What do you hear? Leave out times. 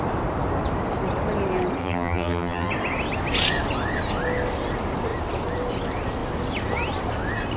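Several birds chirping in short rising and falling notes.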